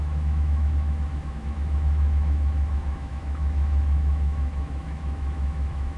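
Steady low rumble with a faint thin steady tone above it: background hum in a room.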